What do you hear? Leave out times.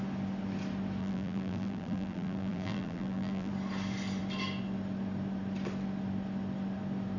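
Steady electric motor hum at an even level.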